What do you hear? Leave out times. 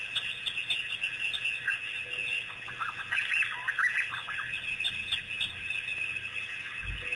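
African wild dogs twittering.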